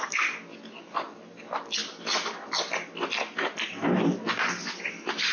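Close-up mouth sounds of someone eating rice and curry: irregular wet chewing, lip smacks and small clicks. One duller, lower sound stands out about three-quarters through.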